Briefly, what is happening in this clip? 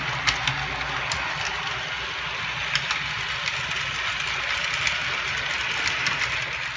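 HO-scale model train running on the layout's track: a steady whir from the locomotive's motor and wheels, with a low hum and a few scattered clicks as the wheels pass rail joints.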